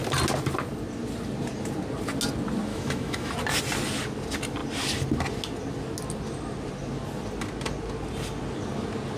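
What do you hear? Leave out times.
Hands handling a laptop's plastic case and parts.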